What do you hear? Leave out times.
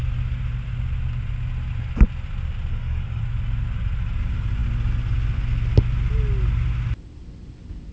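Steady hum of a mowing machine's engine working the field.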